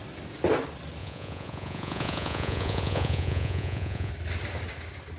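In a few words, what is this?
shoe box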